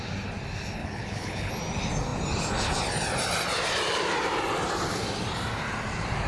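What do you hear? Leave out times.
Propeller engine of a large radio-controlled Focke-Wulf Fw 190 scale model running.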